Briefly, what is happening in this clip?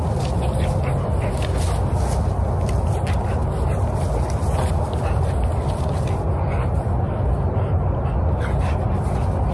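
An American Bully dog making small vocal sounds as it chases and tugs at a flirt pole lure, over a steady low rumble of wind on the microphone, with a few short sharper sounds early in the play.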